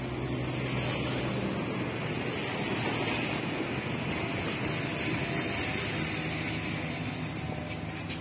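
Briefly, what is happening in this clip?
Diesel engines running steadily with a low drone; the pitch and level shift a few times. The engines are the trucks at the paving job and the small single-cylinder diesel that drives the asphalt sprayer's pump.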